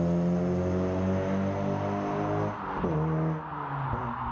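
Honda Civic Si's K24 four-cylinder with a Full-Race cat-back exhaust and Skunk2 catless downpipe, heard from the roadside at full throttle in second gear as the car drives away. The exhaust note falls slowly, then drops and breaks up about three seconds in before settling to a lower, steady drone.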